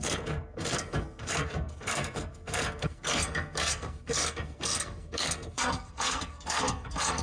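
Hand ratchet wrench clicking as bolts on a metal cargo rack are tightened: short bursts of clicks on each back-stroke, about two a second, repeating steadily.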